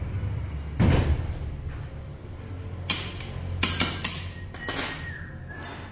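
Steel hand tool knocking and clinking against the steel frame and rails of a small lathe fixture. A dull knock comes about half a second in, then a quick run of sharp metallic clinks, each ringing briefly.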